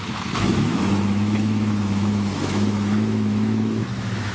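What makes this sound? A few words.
truck engine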